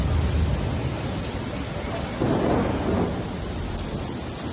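Storm-force wind buffeting the microphone over rough, rushing sea, with a heavy low rumble throughout. A louder rush about two seconds in lasts roughly a second.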